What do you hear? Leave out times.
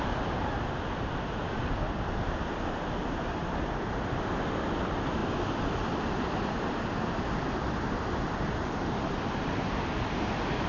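Small surf breaking and washing up on a sandy beach, a steady rush of water, with wind rumbling on the microphone.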